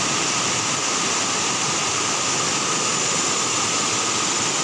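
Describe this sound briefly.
Fast, muddy floodwater rushing over river rapids: a steady, loud rush of churning water.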